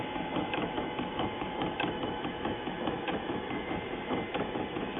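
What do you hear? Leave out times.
A mini-lathe turning a Teflon rod while a 12 V windshield-wiper gearmotor drives the threaded feed rod that pushes the rod through the collet.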